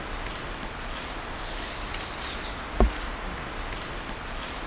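Outdoor ambience by a lake: a steady rustling hiss with faint high falling bird chirps, and a dull low thump about every three and a half seconds, loudest about two and a half seconds in.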